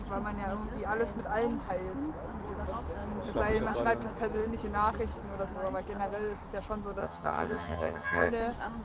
berlin wedding brüsseler/antwerpener str. - social network talk
coffee break during a location walk in berlin wedding, talk about social networking, street ambience.